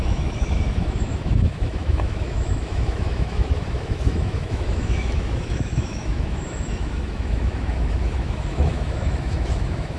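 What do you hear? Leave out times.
Steady low rumble of a truck's diesel engine running, heard up close beside the truck.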